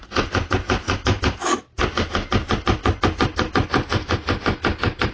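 Chef's knife rapidly slicing a green pepper into thin strips on a cutting board: quick, even chops about six or seven a second. The chopping pauses briefly just under half a second in and again about two seconds in.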